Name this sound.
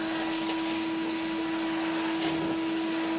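vacuum cleaner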